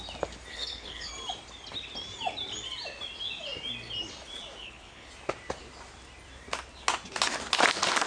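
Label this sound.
crowd applause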